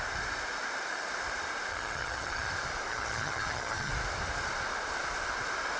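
An expired, decades-old red pyrotechnic distress hand flare burning with a steady hiss, held at arm's length. It is still burning despite its age.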